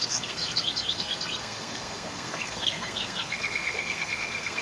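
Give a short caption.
Waterfall rushing steadily.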